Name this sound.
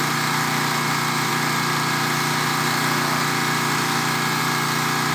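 pressure washer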